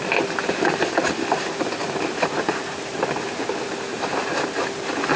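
Hands handling and working open a printed cardboard model-kit box: scattered light taps, clicks and rustles, busier in the first couple of seconds.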